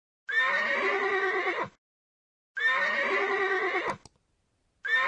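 Horse whinnying: the same recorded neigh played three times, about two and a quarter seconds apart, with the end of another at the very start. Each call lasts about a second and a half, opening on a high note and breaking into a shaky, quavering tail.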